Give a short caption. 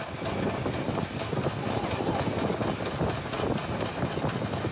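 Lathe drilling a metal shaft with a large twist drill: a steady metallic cutting noise full of rapid crackling and clicking as chips break and curl out of the bore.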